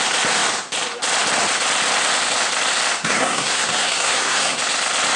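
A string of firecrackers going off in one dense, continuous crackle. It starts abruptly and has brief breaks about half a second in.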